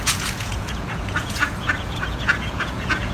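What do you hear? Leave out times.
Mallard hen and ducklings calling.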